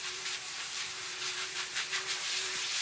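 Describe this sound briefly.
High-velocity pet dryer blowing air through its hose onto a small dog's coat. It makes a steady rushing hiss over a constant motor whine, swelling and easing as the nozzle moves over the coat.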